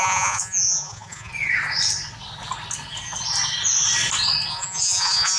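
Forest birds chirping and whistling in short high calls, one call gliding down in pitch about a second in. A short burst of rustling noise comes near the end.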